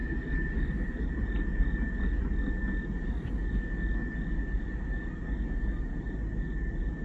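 Low rumble of a loaded coal train's last cars rolling away over the rails, with a steady thin high whine and faint regular chirps over it.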